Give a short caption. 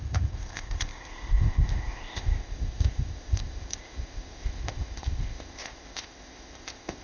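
Utility knife cutting through vinyl screen mesh along the plastic track of a pet-door frame: scattered faint ticks and scrapes.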